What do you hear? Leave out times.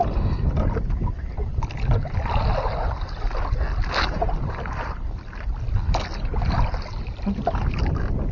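Wind on the microphone and water sloshing against the hull of a small wooden outrigger boat, making a steady low rumble.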